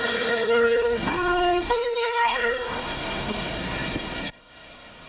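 Multi-tone horn on a Land Rover Defender fire truck sounding a run of held notes at several pitches, one after another, over the running engine. Horn and engine cut off suddenly nearly four and a half seconds in.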